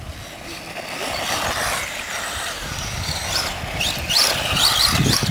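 Radio-controlled off-road buggy running on a dirt track, its motor and tyres getting louder from about a second in, with short rising and falling whines near the end as it speeds up and slows.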